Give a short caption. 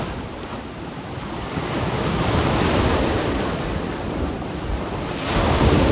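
Sea waves washing onto the shore.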